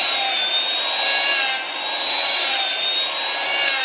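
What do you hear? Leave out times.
Makita 1002BA curved base electric planer running at full speed with a steady high whine.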